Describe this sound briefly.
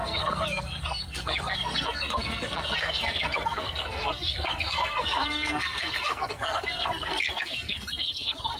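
A flock of young chickens clucking and calling continuously and overlapping while they feed.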